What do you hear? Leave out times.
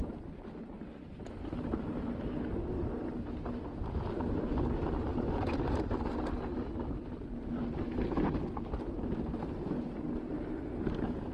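Cube Stereo 150 TM mountain bike riding down a dirt trail: steady tyre noise on the ground, with scattered knocks and rattles from the bike over bumps.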